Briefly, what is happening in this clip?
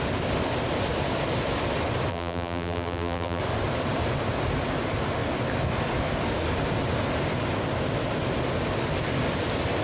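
Steady rush of breaking ocean surf and whitewater, an even roar with no single wave crash standing out.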